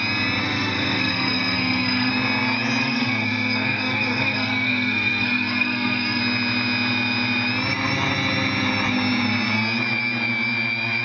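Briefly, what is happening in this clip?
SK450 quadcopter's four brushless motors and propellers whining in flight, heard close up from the drone's onboard camera. The whine holds steady, its pitch wavering slightly as the throttle changes.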